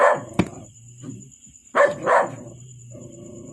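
A dog barking: two quick barks right at the start and two more about one and a half seconds in. A single sharp knock of a knife chopping onto a cutting board about half a second in.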